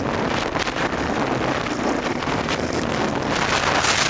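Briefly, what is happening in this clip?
Honda ATC185S three-wheeler's single-cylinder four-stroke engine running under way, its pitch stepping up and down with throttle and gear changes. Wind noise on the microphone.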